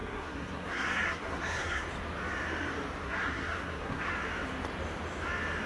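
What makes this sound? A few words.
bird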